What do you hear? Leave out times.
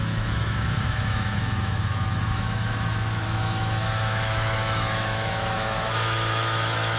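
Small two-stroke engine of a motorized backpack mist-blower sprayer running steadily at working speed while spraying.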